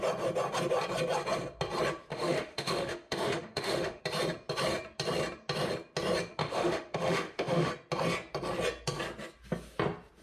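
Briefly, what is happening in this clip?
Hand file rasping back and forth across a sheet-steel cover, flushing down high spots on the welded repair. The strokes come fast and steady.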